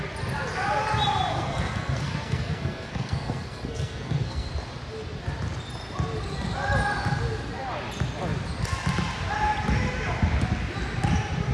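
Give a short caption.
Basketball game sounds: a ball bouncing on an indoor court, with players and spectators calling out indistinctly in the background.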